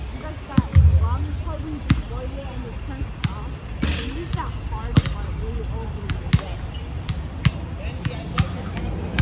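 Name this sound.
knocks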